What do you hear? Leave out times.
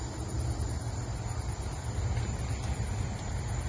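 Insects chirring in a fast, even, high-pitched pulse throughout, over a steady low rumble.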